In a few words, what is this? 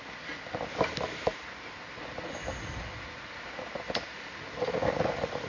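room noise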